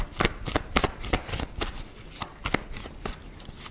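A deck of tarot cards being shuffled by hand: an irregular run of quick card slaps and flicks.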